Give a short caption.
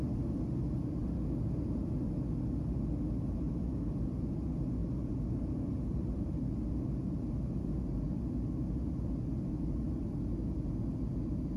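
Steady low rumble of a Boeing 757-200's Pratt & Whitney PW2037 turbofans and airframe heard inside the cabin while the jet taxis.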